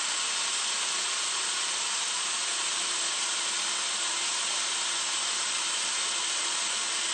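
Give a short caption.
Electric drill motor running steadily, driving an end mill in an ER20 collet toolpost fixture as it mills a slot in 316 stainless steel bar on a lathe.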